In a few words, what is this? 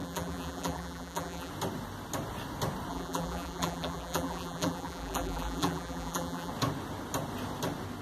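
pendulum clock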